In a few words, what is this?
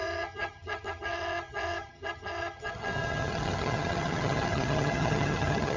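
car horn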